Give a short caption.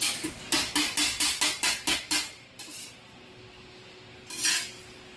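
A metal kitchen tool striking a steel worktop as steamed rice noodle rolls are chopped.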